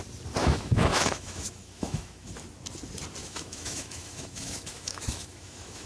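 A puppy scrabbling and shuffling on soft bedding. Fabric rustles with a few light thumps in the first second and a half, then faint scratching.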